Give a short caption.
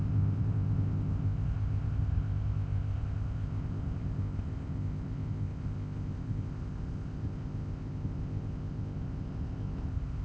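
Harley-Davidson motorcycle's V-twin engine running steadily at cruising speed, with a loud, constant low rumble.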